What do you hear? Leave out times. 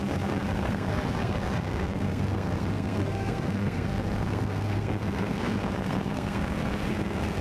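DJI Phantom 2 quadcopter's motors and propellers running steadily in flight, a continuous hum picked up by the camera riding on the drone.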